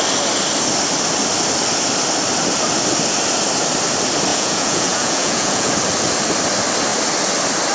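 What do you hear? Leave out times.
Muddy floodwater rushing fast through a wadi channel in spate: a steady, unbroken rush of water.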